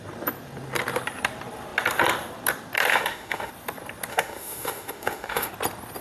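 Irregular clicks and taps of small metal parts as ring terminals are fitted and screwed by hand onto battery terminals and a shunt, the loudest clicks about two and three seconds in.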